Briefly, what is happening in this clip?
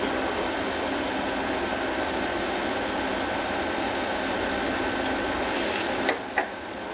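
A machine running steadily, a constant whirring hum with a few fixed tones.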